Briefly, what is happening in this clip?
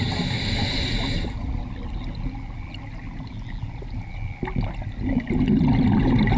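Scuba diver breathing through a regulator underwater: a short hiss on each inhale.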